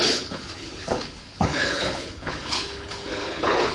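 An electric fan switched on with a click about one and a half seconds in, then running steadily, with heavy breathing after exercise.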